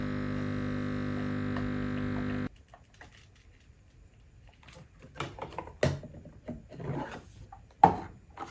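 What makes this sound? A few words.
stirring straw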